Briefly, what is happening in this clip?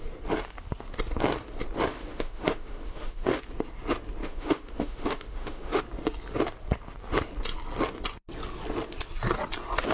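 Close-miked crunching and chewing of mouthfuls of shaved ice dusted with matcha powder, mixed with a metal spoon scraping and digging into ice in a clear pot.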